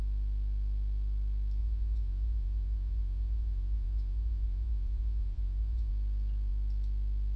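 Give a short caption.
Steady, loud low electrical mains hum with a stack of buzzy overtones on the recording, unchanging throughout. A few faint clicks sound now and then over it.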